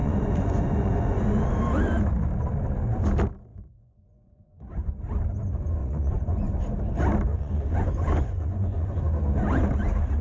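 Traxxas X-Maxx RC monster truck heard from its own onboard camera as it drives over skatepark tarmac: a loud rumble of tyres and drivetrain with an electric motor whine that rises as it speeds up. The sound drops away for about a second near the middle, then picks up loud again with several sharp knocks from bumps.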